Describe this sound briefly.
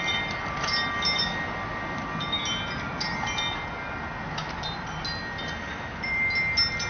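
Several overlapping metallic ringing tones, like chimes, with light metal clicks and a few sharper knocks as steel parts are handled.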